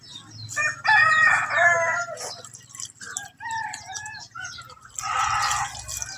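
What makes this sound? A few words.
rooster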